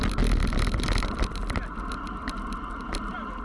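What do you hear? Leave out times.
Mountain bike rattling and clattering down a rocky trail: dense, irregular knocks and jolts from tyres, chain and frame hitting stones.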